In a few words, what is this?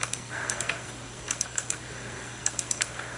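computer clicks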